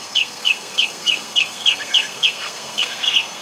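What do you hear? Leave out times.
Black-necked stilt calling.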